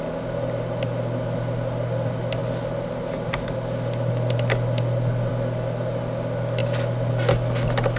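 Scattered, irregular clicks of a computer mouse and keyboard, faint, over a steady low hum.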